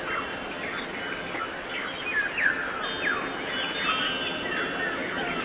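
A chorus of many small birds chirping: short, falling chirps overlap one another over a steady background hiss.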